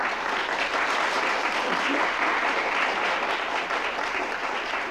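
Live audience applauding at the end of a comedy routine, dying down near the end.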